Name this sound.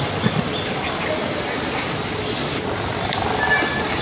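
outdoor ambience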